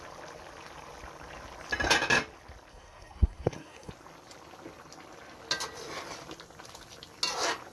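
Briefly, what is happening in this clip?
Pot of curry chicken stew with potatoes and carrots simmering, its thick sauce bubbling steadily.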